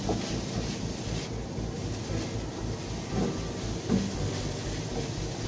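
Green beans and tempeh stir-frying in a pan on the stove: a steady hiss over a low hum, with a few light clinks of the spatula against the pan.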